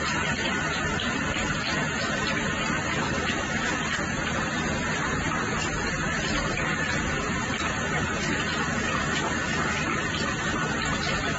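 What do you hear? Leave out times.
Newborn puppies suckling at their mother.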